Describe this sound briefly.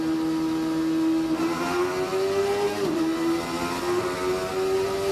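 Honda CB400 Super Bol d'Or's 400 cc inline-four engine at high revs under in-gear acceleration runs.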